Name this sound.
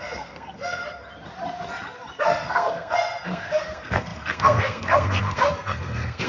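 dog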